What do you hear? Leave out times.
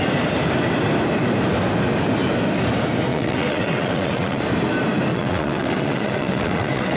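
Double-stack intermodal container well cars rolling past on steel wheels and rails: a loud, steady rolling clatter, with brief high-pitched wheel squeals now and then.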